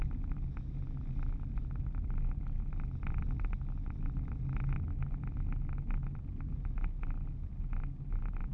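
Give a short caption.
A car's engine and tyre noise at steady highway speed, heard from inside the cab, with a fast fine rattle over the low rumble.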